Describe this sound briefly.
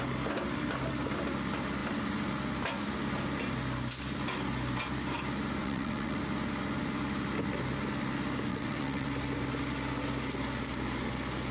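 Kubota U-45 mini excavator's diesel engine running steadily under load while the machine works, with brush and roots crackling and a few sharp snaps as the bucket digs out stumps.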